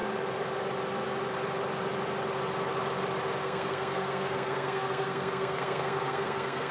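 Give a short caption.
35mm cinema projector running: a steady mechanical whirr with a constant hum that holds throughout.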